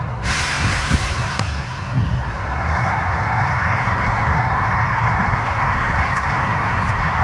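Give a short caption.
JR Shikoku commuter train passing along the track.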